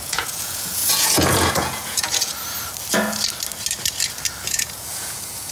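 Scattered clinks and knocks of utensils and dishes being handled at a barbecue grill, with a louder noise about a second in.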